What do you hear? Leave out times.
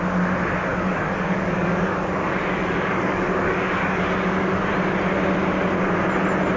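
Two double-headed DD51 diesel-hydraulic locomotives hauling a long train up the grade, heard from far off.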